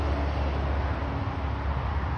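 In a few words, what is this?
traffic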